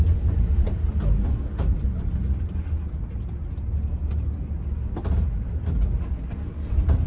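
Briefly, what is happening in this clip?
A heavy vehicle's engine is heard from inside a boat's cabin as the boat, on its trailer, is hauled across the beach toward the water.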